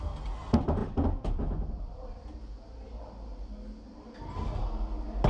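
A few sharp knocks and clunks, several in quick succession about half a second in and one more near the end, over a low steady rumble.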